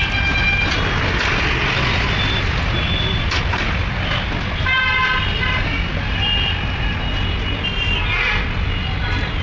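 Steady road-traffic rumble with short vehicle horn toots now and then, and a couple of sharp clicks.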